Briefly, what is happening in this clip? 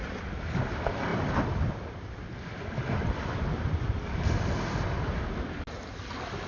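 Small waves breaking and washing up a sandy beach.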